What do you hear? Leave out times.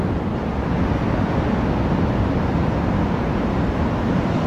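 Large ocean waves breaking: a steady, dense rush of surf.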